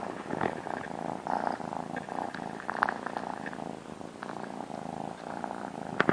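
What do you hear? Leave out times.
Kitten purring steadily while it kneads and suckles at a sweater as it would at its mother's belly.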